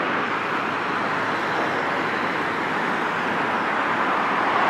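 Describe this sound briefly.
Steady road traffic noise from passing cars, swelling now and then as vehicles go by.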